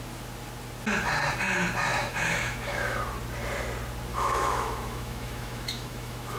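A person's voice making a quick run of short non-word sounds about half a second in, then one more a few seconds later, over a faint steady low hum; a single click near the end.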